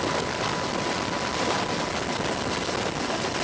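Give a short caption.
Steady drone of military helicopter turbine engines and rotors, with a constant high-pitched whine over a broad rushing noise.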